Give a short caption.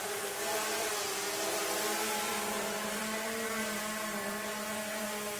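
DJI Phantom 2 quadcopter's electric motors and propellers spinning steadily: a buzzing whine of several close pitches that waver slightly, over a hiss.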